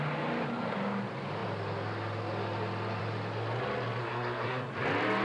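Monster truck engines running loudly and steadily, with a louder burst of revving about five seconds in.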